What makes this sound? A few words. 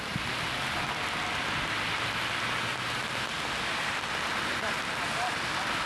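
rain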